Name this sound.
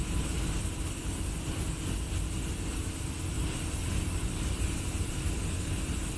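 spray gun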